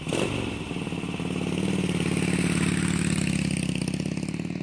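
2011 Harley-Davidson Dyna Fat Bob's air-cooled 96 cubic inch V-twin running through its over-and-under chrome mufflers, the revs swelling to a peak about three seconds in and then easing off. A short clunk comes just after the start.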